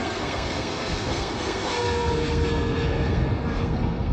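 Qatar Airways Boeing 777 passing low overhead on final approach with its landing gear down, its jet engines giving loud, steady jet noise. A faint whine within the noise drops slightly in pitch in the second half as the aircraft moves past.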